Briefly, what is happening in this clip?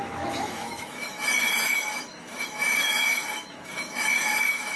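Metal-cutting squeal from a truck brake drum being machined.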